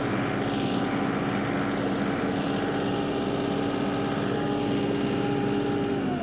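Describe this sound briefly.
Kioti DK6010 SE diesel tractor engine running steadily as the tractor drives across a dirt yard.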